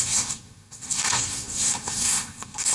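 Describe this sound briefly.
Paper and card rustling, with several short sharp flicks and snaps, as the pages, tags and tucked-in cards of a handmade paper journal are handled and turned.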